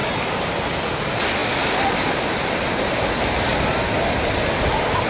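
Ocean surf breaking and washing up the sand, a steady rush, with wind rumbling on the microphone.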